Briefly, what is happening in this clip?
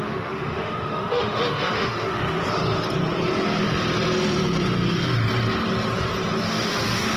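Background road traffic.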